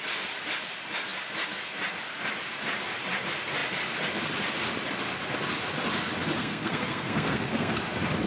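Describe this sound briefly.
Loaded coal hopper cars of a freight train rolling past, their steel wheels clattering over the rail joints with a constant rumble and a dense run of clicks and knocks.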